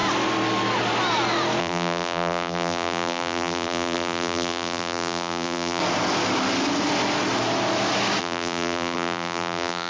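A pack of dirt-track stock car engines running hard around the oval. It is a loud, continuous engine din with several pitches rising and falling as cars accelerate and lift through the turns.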